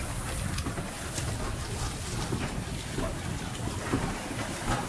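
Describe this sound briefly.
Wind buffeting the microphone over water sloshing against a swan-shaped electric pedal boat as it moves across the lake, with scattered small splashes.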